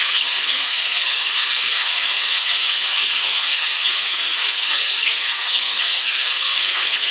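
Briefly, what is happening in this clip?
Steady hiss of water churning in a small garden pond, even and unbroken, with no separate splashes.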